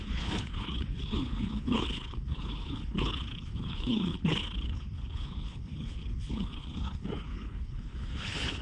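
Tabby cat purring steadily while being stroked, with a few short low sounds that fall in pitch and soft rustling of fur against the hand.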